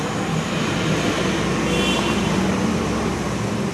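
Steady low background rumble, with a marker writing on a whiteboard over it and a brief faint squeak about two seconds in.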